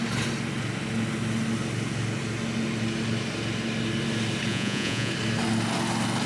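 Zero-turn riding lawn mower engine running steadily while mowing, a low pulsing drone that grows brighter and slightly louder about five seconds in.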